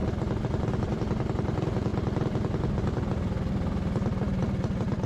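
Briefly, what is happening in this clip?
Single-cylinder Predator 212 kart engine running steadily as the kart slows off the dirt track into the pits, heard close up from the kart itself.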